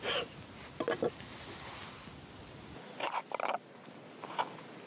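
Chef's knife cutting an eggplant into thick slices, the blade knocking on a wooden cutting board: one knock at the start and two about a second in, then a quick cluster of knocks and clatter a little past three seconds. A steady high hiss in the background cuts off suddenly about three seconds in.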